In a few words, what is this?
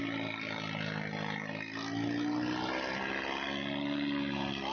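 tractor engine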